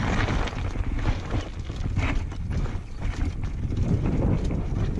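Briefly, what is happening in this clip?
Full-suspension Trek mountain bike rolling down loose volcanic scree: tyres crunching over stones with a continuous stream of knocks and rattles from the bike, over a low rumble.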